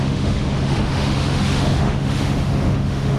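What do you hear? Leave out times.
Boat's motor running at a steady pitch while under way, with wind noise on the microphone and water rushing and splashing past the hull.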